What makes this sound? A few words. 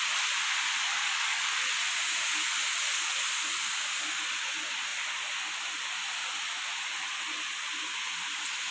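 hiss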